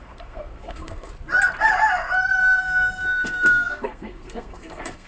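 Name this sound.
rooster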